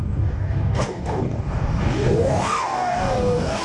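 FPV quadcopter's motors whining under heavy wind rush on the onboard microphone. The whine nearly drops out at first, a sharp swish comes about a second in, then the pitch climbs steeply, falls away and climbs again near the end as the throttle is punched.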